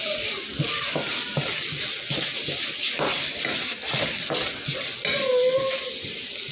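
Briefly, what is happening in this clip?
Eggs with tomato and dried little fish sizzling in a frying pan while being stirred with a wooden spoon, the spoon knocking and scraping against the pan at irregular intervals over a steady hiss of frying.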